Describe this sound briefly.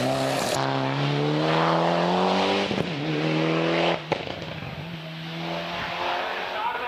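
Hillclimb race car engines accelerating hard, starting with a Mitsubishi Lancer Evo IX. The pitch climbs in repeated rising sweeps and drops back at each gear change.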